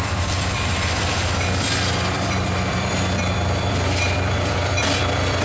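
Metro-North EMD F40-series diesel locomotive passing close by as it pulls into the station, its engine running steadily with a loud, deep hum. A few sharp clicks come from the wheels on the rails, about one and a half seconds in and again near the end.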